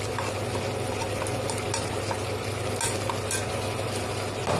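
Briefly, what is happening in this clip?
Mutton and spices sizzling quietly in mustard oil in an aluminium pressure cooker.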